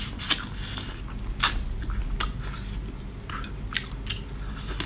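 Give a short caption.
Raw marinated shrimp being peeled and eaten close to the microphone: chewing and biting, with many scattered sharp clicks and crunches of shell and flesh.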